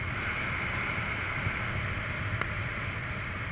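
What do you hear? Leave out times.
Steady rush of airflow over the microphone of a wearable camera in paraglider flight, with a few faint clicks scattered through.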